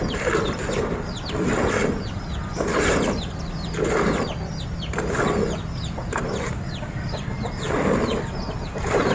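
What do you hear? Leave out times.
Cow being milked by hand into a steel bucket: milk squirting into the pail in a steady rhythm.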